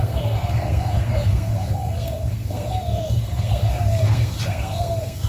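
A bird calling a short, low note over and over, roughly once every second or less, with faint high chirps of small birds and a steady low rumble underneath.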